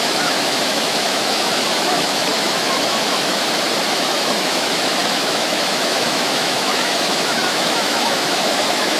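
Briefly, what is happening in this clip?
Steady rush of a waterfall pouring over rocks, an even wash of water noise that does not let up, with faint voices of people heard under it now and then.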